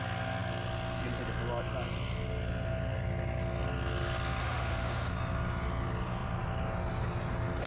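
A golf ball struck with a pitching wedge: one sharp crack near the end. Under it runs a steady engine drone with several held tones.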